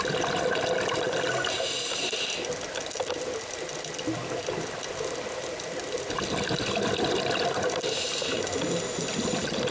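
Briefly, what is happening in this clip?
A diver's scuba regulator breathing underwater.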